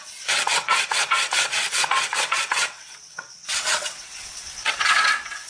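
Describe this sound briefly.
A handsaw cutting through dry wooden poles in fast back-and-forth strokes.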